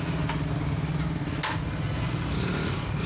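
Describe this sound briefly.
Steady low engine hum of street traffic.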